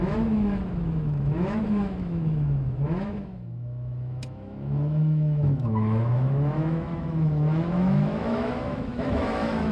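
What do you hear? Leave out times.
Toyota Corolla's swapped-in 3S-GE BEAMS twin-cam four-cylinder engine, heard from inside the cabin, accelerating hard and being run up and down through the gears.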